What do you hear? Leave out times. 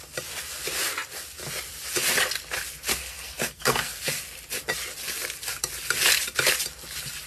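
Hands squeezing, tearing and crumbling a thick, crumbly 'tofu dregs' slime in a bowl: a dense run of sharp crackles and popping clicks.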